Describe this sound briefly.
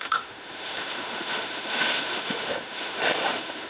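Hands handling motorcycle engine parts on a workbench.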